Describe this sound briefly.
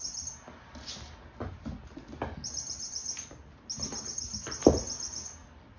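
Kittens playing on a hard floor: paw scuffles and soft knocks of toys and beds.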